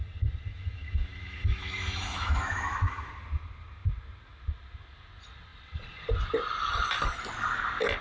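Longboard rolling along a concrete sidewalk: low, uneven thumps two or three times a second under a rushing rolling noise. A few sharp clacks come near the end as the board is handled.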